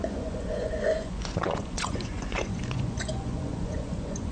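A person drinking from a glass close to the microphone: a few swallowing gulps and wet mouth clicks.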